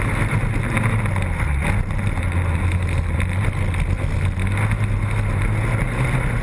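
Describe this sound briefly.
Race quad's engine heard from an onboard camera, running hard at high revs, its pitch rising and falling again and again as the throttle is worked through the turns and straights.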